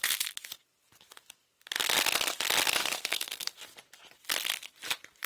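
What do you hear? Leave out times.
Hands crushing a painted clay figure: its hardened outer crust cracks and crumbles in irregular bursts of crackling, with longer, louder spells of crunching.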